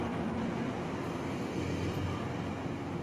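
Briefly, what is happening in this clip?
Tri-Rail diesel commuter train departing.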